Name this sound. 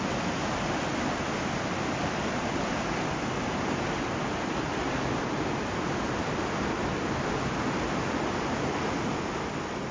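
sluice gate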